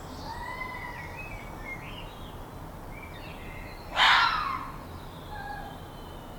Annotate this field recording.
A recording made overnight from my balcony window recording the foxes in Brockwell Park calling, January 2020. It was a calm evening, very little wind. There was some great fox vocalisations in this, recorded using a sony PCMD100 in a rycote blimp.